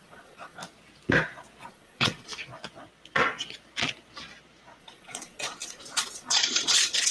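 A few sharp taps and clicks as trading cards are squared up and set down on the table, then the crinkle of a foil hockey card pack wrapper being handled near the end.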